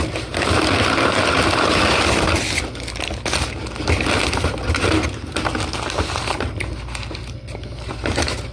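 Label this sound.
paper bag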